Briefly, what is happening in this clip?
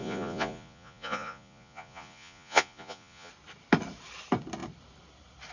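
Coffee beans clicking and rattling as they are loaded into a small electric coffee grinder.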